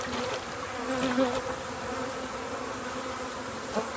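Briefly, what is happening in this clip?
Swarm of honey bees buzzing in the air, a steady drone that wavers slightly, as package bees are shaken loose from their can.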